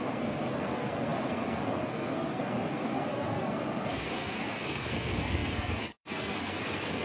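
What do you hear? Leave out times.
River water rushing over rocks in shallow rapids, a steady rushing noise.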